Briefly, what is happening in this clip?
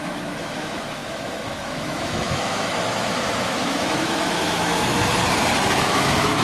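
A 1962 Mercedes-Benz classic car drives past.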